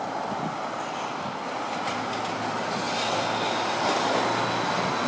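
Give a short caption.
Trams running along street track: wheels clacking over rail joints and a rumbling run.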